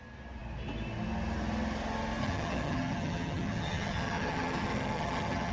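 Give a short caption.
Honda Acty truck's small three-cylinder engine idling.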